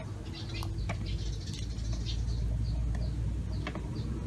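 Water boiling in a steel pot over a wood fire, with a steady low rumble and a few sharp splashes as ginger slices are dropped in. Birds chirp repeatedly in quick short notes from about halfway on.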